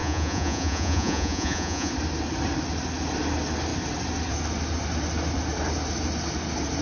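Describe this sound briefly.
Hyundai 210 crawler excavator's diesel engine running steadily under hydraulic load as the machine swings and works its bucket.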